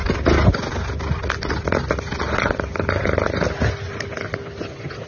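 A cat nosing and licking at a phone lying in a cardboard box, right against the microphone: irregular close taps, scrapes and rubbing over a low rumble.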